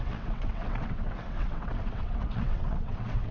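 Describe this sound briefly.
Wind buffeting the microphone over a bicycle rolling along a stony dirt track: a steady low rumble with many small clicks and rattles from the tyres on gravel.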